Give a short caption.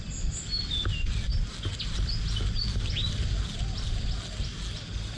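Wind rumbling on the microphone with faint bird chirps.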